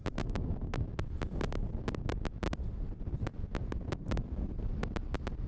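Wind buffeting the microphone: a loud, steady low rumble broken by many sharp, irregular clicks that come in clusters.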